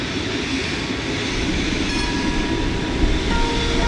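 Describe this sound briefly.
Bergen Bybanen light rail tram (Stadler Variobahn) running on street track: a steady rolling noise with a high whine, growing louder.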